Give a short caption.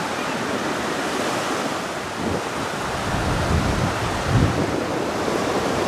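Baltic Sea surf washing steadily onto a wide sandy beach, with wind gusting on the microphone now and then.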